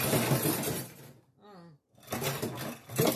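Dry rice grains poured from a bag into a metal cooking pot, a dense rattling hiss of grains for nearly two seconds, then more after a short pause.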